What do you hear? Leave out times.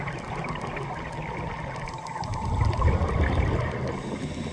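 Underwater sound picked up by a diver's camera: a steady hiss of water, scattered with many small sharp clicks and crackles.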